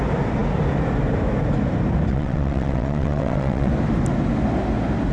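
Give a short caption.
Airbus A300-600F freighter's twin Pratt & Whitney PW4158 turbofans at takeoff power during the climb-out.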